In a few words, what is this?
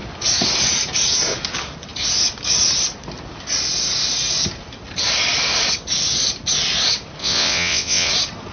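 spray can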